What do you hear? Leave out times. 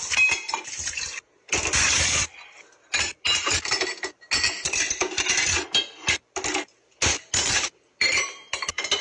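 Dishes and glassware clinking and clattering as a dishwasher's racks are loaded, in short choppy bursts.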